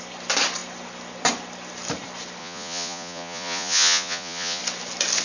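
Small cardboard box being cut and pried open by hand: a handful of separate scrapes, rustles and crackles of cardboard and packing tape, the longest a little before the end. A steady low hum runs underneath.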